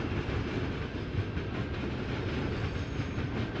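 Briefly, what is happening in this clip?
Freight train cars rolling steadily past on the rails, a continuous loud rumble of steel wheels on track.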